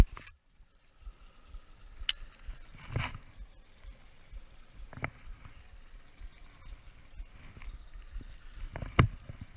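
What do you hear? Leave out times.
Handling noise from an action camera being held and moved aboard a small boat: scattered clicks, knocks and rubbing, with three loud, brief bursts of noise on the microphone.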